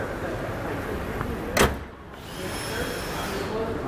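Steady background noise in an open garage bay, with one sharp click a little under two seconds in, after which the noise briefly drops away.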